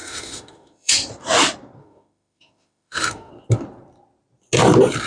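Pocket knife cutting open a cardboard box: a few short scraping slices and a sharp click, then a longer scraping stretch near the end.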